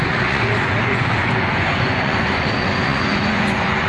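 Steady outdoor background rumble, loud and even throughout, with a faint low hum and no distinct events.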